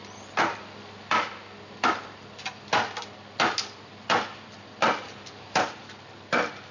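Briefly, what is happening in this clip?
Machete chopping into an upright bamboo pole.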